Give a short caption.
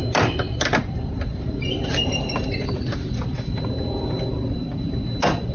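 Irregular clicks, taps and knocks of parts and tools handled while fitting a light-bar frame and its fasteners behind a van's front grille, a few sharper knocks among them, over a steady low hum and a faint steady high tone.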